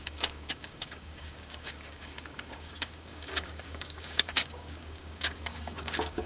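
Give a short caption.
Paper backing being peeled off a vinyl decal on transfer tape, crinkling in irregular sharp crackles and snaps, over a low steady hum.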